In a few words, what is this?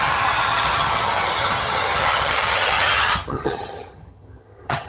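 steam cleaner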